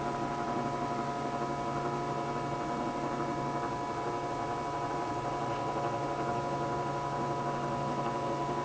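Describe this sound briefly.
Steady electrical hum made of several held tones over a faint hiss.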